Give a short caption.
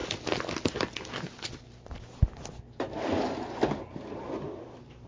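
Paper packaging being torn open and crumpled by hand: a run of crinkling and ripping.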